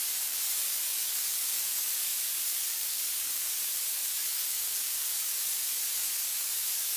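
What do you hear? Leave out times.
Steady static hiss, strongest in the upper treble and unchanging throughout, from the empty audio channel of an analog FPV video receiver recording; no drone motor sound comes through.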